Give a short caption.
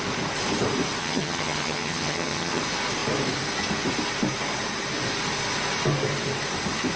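Ear lug automatic feeding spot welder running: a steady mechanical noise with a few short, light clunks as its pneumatic electrode head presses down on tin can lids to weld on the ear lugs.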